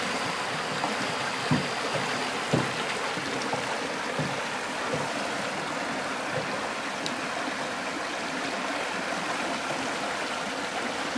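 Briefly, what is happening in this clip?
Water running in a stream, a steady rush with occasional short low gurgles or knocks.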